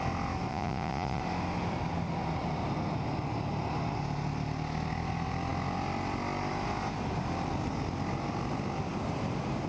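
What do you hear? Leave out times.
KTM 690 Duke's 690 cc single-cylinder engine pulling steadily under way, heard from the rider's position.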